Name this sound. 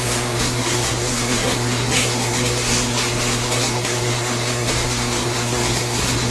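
air gun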